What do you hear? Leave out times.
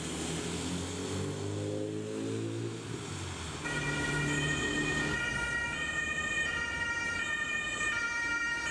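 Two-tone emergency horns of German fire service vehicles, alternating a high and a low note, with several horns overlapping at times over traffic and engine noise.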